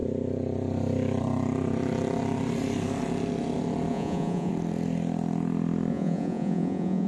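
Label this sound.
motorcycle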